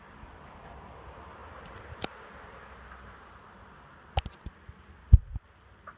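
Handling noise on a handheld camera: a few sharp clicks and one loud, low bump about five seconds in, over a steady background hiss that drops away after the bump.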